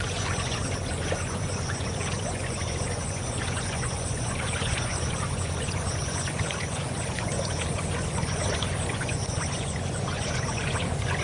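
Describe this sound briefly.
Shallow canal stream running and trickling steadily.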